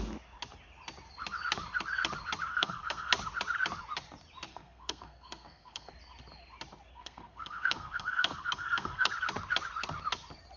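Jump rope slapping a wooden platform in quick, even taps. Twice, for about three seconds each, a fast whirring buzz rises over the taps as the rope speeds up for a set of double unders; between these the rope turns slower for gentle skipping. The taps thin out near the end.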